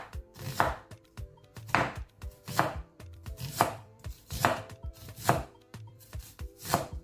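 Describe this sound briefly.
Chef's knife slicing an onion into rings on a wooden cutting board.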